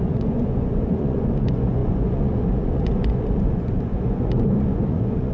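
Steady low rumble of a car driving along, heard from inside the cabin, with a few faint light ticks.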